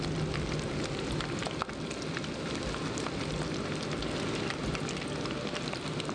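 Small starch-dusted fish deep-frying in a pot of oil, a steady dense sizzle full of small crackles and pops. It is the good frying sound that shows the oil has come up to temperature.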